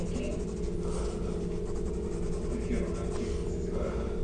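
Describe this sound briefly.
Pencil shading strokes scratching on paper, laying down tone across a drawing, over a steady low background hum.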